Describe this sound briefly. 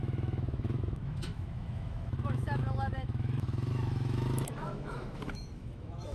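Small motorcycle engine of a Philippine tricycle running steadily with a fast even beat, heard from inside the passenger sidecar.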